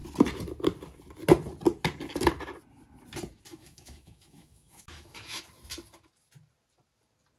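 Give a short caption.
Kitten clawing and scrabbling at a cardboard box.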